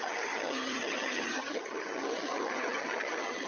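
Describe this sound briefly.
Cat 320CL hydraulic excavator's diesel engine and hydraulics running under load as the machine tracks through deep mud, a steady noisy drone.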